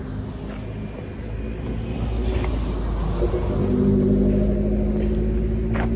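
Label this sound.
vehicle engine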